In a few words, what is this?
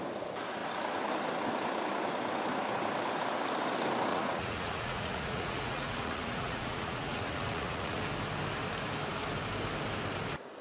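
fountain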